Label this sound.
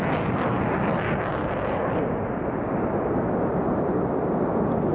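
jet engine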